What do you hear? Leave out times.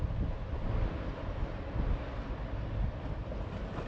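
Steady low rumble of a car ferry under way, with wind buffeting the microphone and water rushing past the hull.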